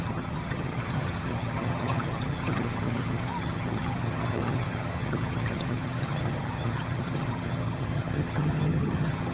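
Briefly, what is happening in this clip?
Steady low hum of a boat's motor over rushing water and wind on the microphone.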